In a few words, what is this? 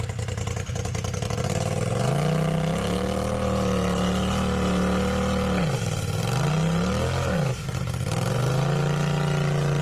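UTV engine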